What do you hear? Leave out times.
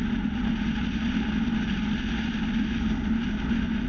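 Steady low drone of wind rush and tyre noise on asphalt, picked up by a GoPro mounted on the front of a time-trial bicycle riding along a road at speed.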